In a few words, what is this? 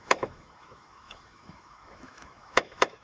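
car door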